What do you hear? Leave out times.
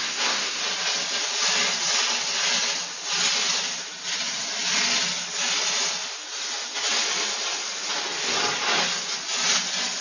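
Kärcher DE 4002 steam cleaner jetting steam from its hand-held nozzle onto bathroom tile grout: a loud, continuous hiss that surges and dips repeatedly as the nozzle works along the joints.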